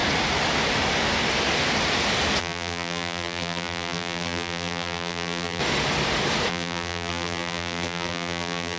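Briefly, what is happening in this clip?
A steady, unbroken rushing noise, even in level throughout, with no clicks, voices or rhythm standing out.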